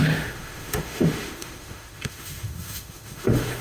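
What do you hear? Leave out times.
Someone climbing a vertical ladder: irregular knocks and thumps of feet and hands on the rungs.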